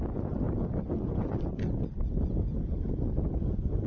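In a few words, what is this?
wind noise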